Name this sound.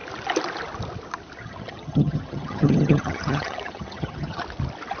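sea waves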